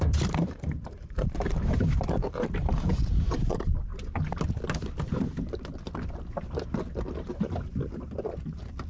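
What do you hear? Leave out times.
Irregular knocks and slaps on a small boat, over a low rumble of wind and water against the hull.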